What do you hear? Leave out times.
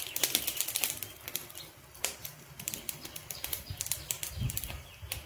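Wood campfire crackling, with many sharp irregular snaps and pops over a low, uneven rumble of flame.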